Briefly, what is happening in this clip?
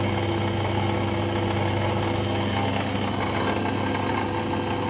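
HBM 250x550 Profi Vario bench lathe running with its spindle at around 1,600 rpm: a steady motor and gear whine over a low hum.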